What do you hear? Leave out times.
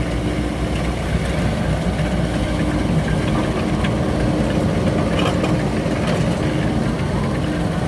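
Mini excavator's diesel engine running steadily as it digs and loads earth, with a whine that comes and goes as the arm works. A few sharp knocks stand out.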